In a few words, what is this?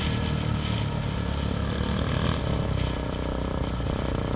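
motorcycle engine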